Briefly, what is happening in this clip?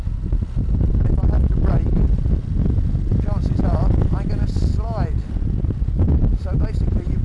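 Motorcycle riding along, its engine heard under a heavy, steady rumble of wind noise on the rider's external microphone with the helmet visor open.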